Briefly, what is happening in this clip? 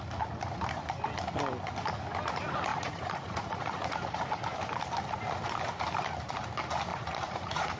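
Hooves of several carriage horses clip-clopping on an asphalt road as horse-drawn carriages pass one after another, a dense, unbroken clatter of hoofbeats.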